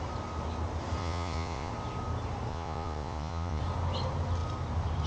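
Backyard ambience: a steady low hum with a faint high tone that comes and goes, and two brief bird chirps near the end.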